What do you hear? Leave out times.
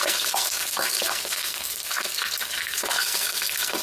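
Batter-coated dandelion flowers deep-frying in hot oil: a steady sizzle with frequent crackling pops, and a few knocks of metal tongs in the pan.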